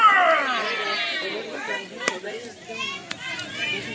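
High young voices calling out and chattering, with one long falling shout at the start. A single sharp pop about two seconds in is the pitch landing in the catcher's mitt.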